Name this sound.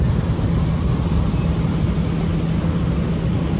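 traffic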